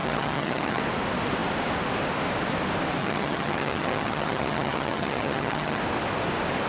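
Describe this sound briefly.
Steady rush of a river in flood, fast muddy water churning.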